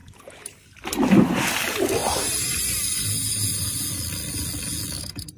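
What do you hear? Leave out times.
A hooked fish thrashing at the water's surface beside a landing net.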